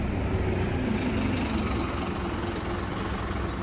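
City bus's engine running with a steady low rumble as it pulls in to the stop and idles.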